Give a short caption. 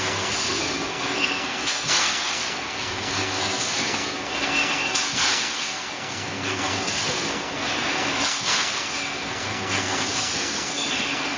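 Automatic rebar mesh welding machine running: steel bars clank and clatter continually over a steady machine hum.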